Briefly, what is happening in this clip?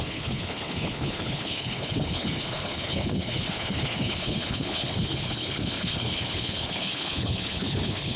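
Richpeace computerized non-stop sewing machine running steadily as it stitches a quilted pattern, its needle mechanism chattering in a fast, even stream, with a steady high hiss over it.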